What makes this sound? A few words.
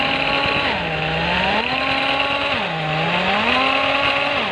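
air jack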